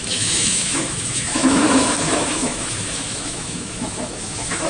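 Takoyaki batter pouring from a metal funnel dispenser into a hot takoyaki pan, hissing and sizzling as it hits the hot metal. The sound is louder for a stretch about one and a half seconds in.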